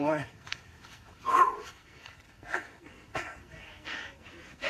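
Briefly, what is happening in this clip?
A man breathing hard and grunting through burpees.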